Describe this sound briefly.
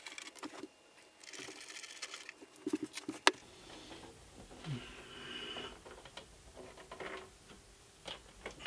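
Torx T10 screws being taken out of the oscilloscope's underside.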